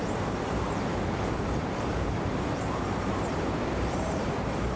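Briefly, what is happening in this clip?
A steady, even rushing noise like static, spread across all pitches and unchanging in level throughout, with faint brief chirps high up.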